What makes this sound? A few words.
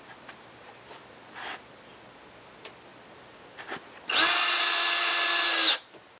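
cordless drill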